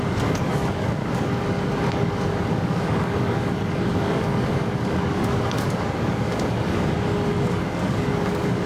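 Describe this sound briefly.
Steady in-flight cabin noise of an Airbus A319 airliner heard from a seat beside the engine.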